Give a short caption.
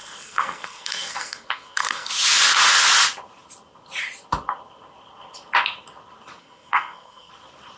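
Kittens playing on a tatami mat: scattered light taps and scuffs of paws and toy.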